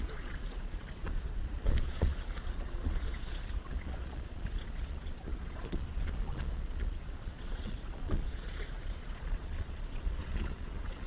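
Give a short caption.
Kayak paddle strokes dipping and swishing through calm water with light splashes, over wind rumbling on the microphone.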